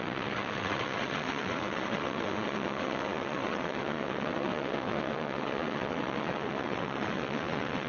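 Steady, unbroken noise of hot air balloon burners firing and inflation fans running during a mass indoor balloon inflation, with no single event standing out.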